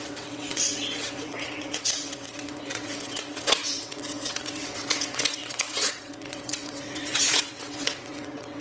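Hands handling a polystyrene foam packing tray and plastic wrap: irregular rustling, scraping and clicking. A steady low hum runs underneath.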